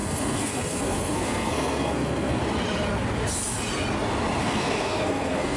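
Double-stack intermodal train's well cars rolling past close by: a loud, steady noise of steel wheels running on the rails.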